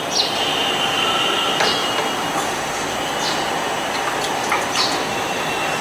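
A few light clinks and taps of a spoon against a metal pan and a glass bowl as syrup-soaked sweets are lifted out, the sharpest just after the start, over a faint hiss with a few short high chirps.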